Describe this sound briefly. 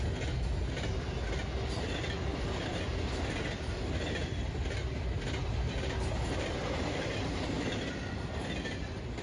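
Double-stack intermodal container train of well cars rolling past close by, loud and steady: a continuous rumble of the cars with rapid, repeated clicking and clatter of the wheels on the rails.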